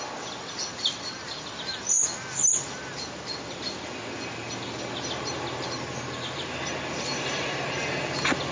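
Two short bird chirps about two seconds in, over faint outdoor background noise. A low steady hum comes in about three and a half seconds in and slowly grows.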